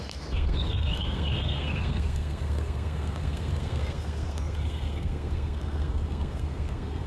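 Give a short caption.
Small wood fire crackling.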